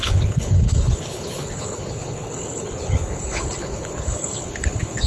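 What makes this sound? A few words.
wind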